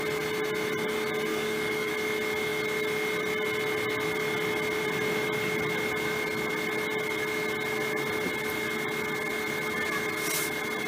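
Steady machinery hum aboard a vessel, an even drone with two constant tones over a light rushing noise, and one faint click near the end.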